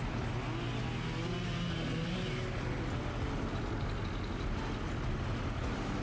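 Heavy equipment engine running loud and steady, its pitch wavering slightly.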